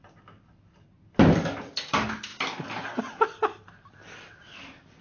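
Piano wire being pulled through the urethane seal of a Nissan S14's bonded rear windscreen, with quiet scraping and then one sudden very loud crack about a second in. A second knock and a run of sharp clicks and rattles follow. The crack is called the loudest thing ever heard, and the glass does not break.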